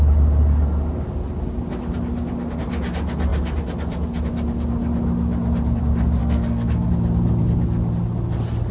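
Small paintbrush working oil paint onto gesso-primed stretched canvas: soft, quick scratching strokes of the bristles, thickest from about two seconds in to about seven seconds, over a steady low hum.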